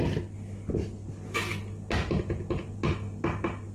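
A metal spoon knocking and scraping against spice containers and the pan while spices are scooped and added: a series of short clicks and knocks, with a faint steady hum underneath.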